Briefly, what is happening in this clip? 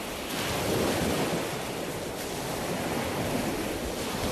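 Ocean surf breaking on a beach.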